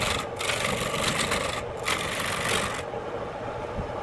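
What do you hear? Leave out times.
Hand-held turning tool cutting a spinning redwood blank on a wood lathe.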